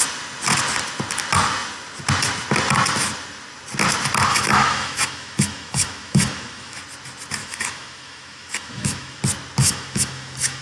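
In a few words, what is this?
clicks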